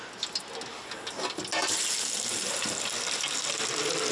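Goose breast strips sizzling and bubbling in hot oil in an electric deep fryer at about 360°F, a steady hiss. A sharp click comes nearly two seconds in, and the sizzling is louder after it.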